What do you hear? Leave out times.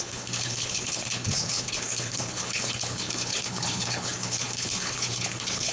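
Rapid metallic ticking from a cage water bottle's metal sipper tube as a kinkajou licks and drinks from it, over a steady low hum.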